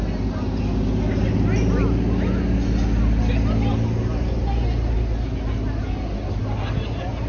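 Busy street sound: scattered voices of people walking and talking, over a vehicle engine running close by that swells in the middle and then eases off, with a steady low rumble underneath.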